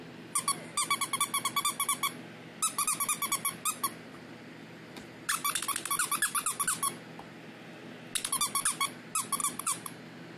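Rubber squeaker in a dog toy squeezed over and over: four runs of quick, evenly spaced high-pitched squeaks, each run lasting one to two seconds, with short pauses between.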